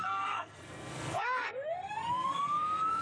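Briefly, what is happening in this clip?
A ship's siren wailing.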